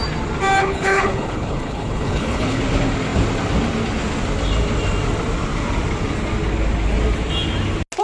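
Busy street traffic noise: a vehicle horn gives two short toots about a second in, over a steady low rumble of engines and the chatter of passers-by.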